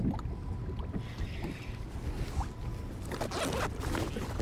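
Choppy lake water slapping against a kayak's hull, with wind on the microphone, and a cluster of short scratchy rustles a little past three seconds in.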